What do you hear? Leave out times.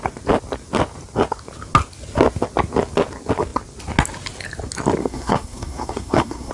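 Close-miked biting and crunching of hard white food chunks, with chewing in between.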